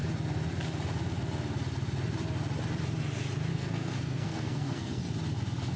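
Small motorcycle engines running at low speed in a slow-moving group, a steady engine drone whose pitch rises and falls now and then as throttles are opened and eased.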